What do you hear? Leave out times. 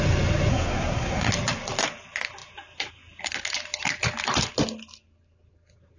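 Car tyre rolling slowly over asphalt with a low rumble, crushing small plastic toy cars in a run of sharp cracks and snaps.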